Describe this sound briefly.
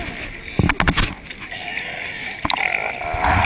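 Sea water sloshing and splashing around a camera held at the surface.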